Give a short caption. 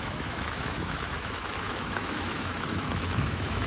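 Heavy rain falling steadily: a dense hiss full of fine pattering drops, with a low rumble underneath.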